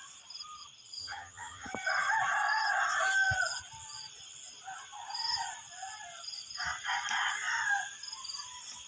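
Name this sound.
rooster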